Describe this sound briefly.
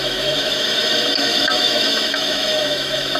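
Off-road vehicle driving slowly along a muddy forest track: a steady engine drone and hiss with small rises in pitch now and then.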